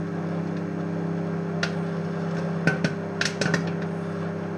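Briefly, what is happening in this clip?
Microwave oven running with a steady hum while popcorn kernels pop inside. The pops are sharp and irregular, coming singly or in quick clusters.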